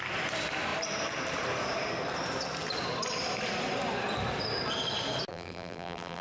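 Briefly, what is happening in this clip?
Live indoor basketball-court ambience: players' voices, short high sneaker squeaks on the hardwood floor and a basketball bouncing, echoing in the hall.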